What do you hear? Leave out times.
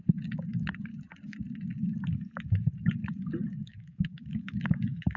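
Muffled water sounds picked up while snorkeling: a low, uneven churning rumble with scattered sharp clicks.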